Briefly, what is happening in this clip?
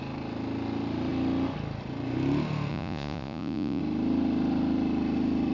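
Motorcycle engine running under way on the move.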